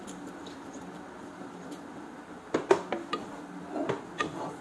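Wooden spoon stirring in a pot, knocking and scraping against its sides and rim in a run of sharp clicks and knocks from a little past halfway.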